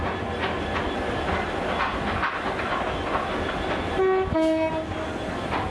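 Transport for Wales Class 197 diesel multiple unit running in, its wheels clicking over rail joints. About four seconds in it sounds a two-note horn: a short higher note, then a longer lower one.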